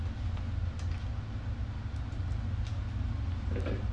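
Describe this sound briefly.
A steady low hum runs throughout, with scattered light clicks.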